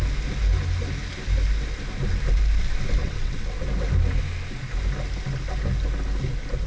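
Outboard motor running at low speed, pushing the boat through the water: a low, uneven rumble with water wash.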